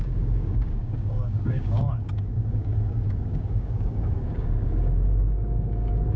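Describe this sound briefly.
Car engine and tyre noise heard from inside the cabin while driving: a steady low rumble.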